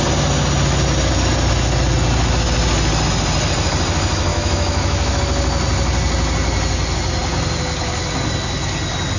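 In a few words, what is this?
washing machine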